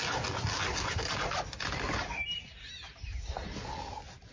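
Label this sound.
dog scratching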